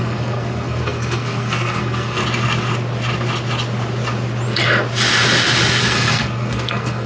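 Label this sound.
hot air station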